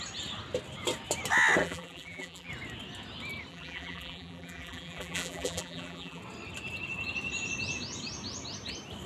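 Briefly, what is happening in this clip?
House crows calling.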